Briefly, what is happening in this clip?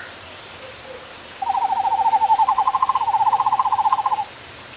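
Male eastern screech owl giving its mating call.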